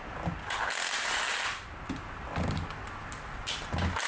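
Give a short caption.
Handheld cordless power tool with a 10 mm socket spinning out timing chain guide bolts in three short bursts, with light clatter of tool and metal parts in between.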